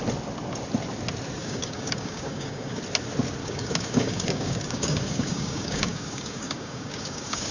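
Vehicle tyres rolling slowly over a gravel and dirt road, heard from inside the cab: a low rumble with many scattered crunches and pops of small stones.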